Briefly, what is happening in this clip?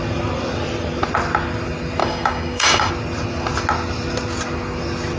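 Hands pressing a samosa into a dish of breadcrumbs to coat it.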